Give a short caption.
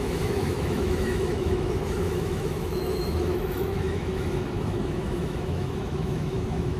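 Elevated Bangkok BTS Skytrain running on the viaduct overhead.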